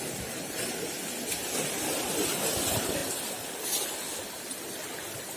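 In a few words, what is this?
surf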